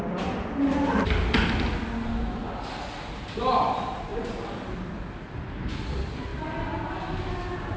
Borbeck - Mitte, Essen, Deutschland - essen, traugott weise school, foyer
In der Traugott Weise Schule einer Förderschule mit dem Schwerpunkt geistige Entwicklung - im Eingangsbereich. Der Klang der Schritte und Stimmen von Lehrern und Kindern.
Inside the Traugott Weise school at the foyer. The sound of voices and steps of pupils and teachers.
Projekt - Stadtklang//: Hörorte - topographic field recordings and social ambiences